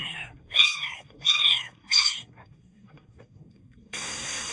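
Young kitten mewing four times in quick succession, each mew high and arched, rising then falling in pitch. Near the end a steady hiss of splashing water starts.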